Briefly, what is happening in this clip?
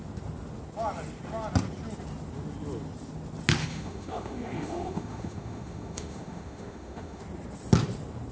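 A football being kicked on an artificial-turf pitch.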